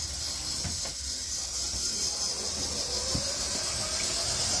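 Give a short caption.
Model diesel locomotive running around the track.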